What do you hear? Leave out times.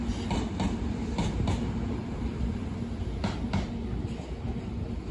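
700 series Shinkansen (Hikari Rail Star) train rolling past over the tracks, its wheels clacking irregularly over rail joints and points above a steady rumble and hum.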